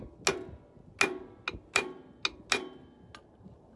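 Hammer tapping a new wheel stud into a Honda four-wheeler's wheel hub: about eight sharp taps at an uneven pace, each with a short metallic ring.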